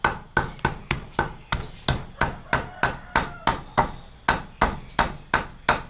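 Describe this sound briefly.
Cleaver chopping raw frog, bones and all, on a thick round wooden chopping board, mincing it fine.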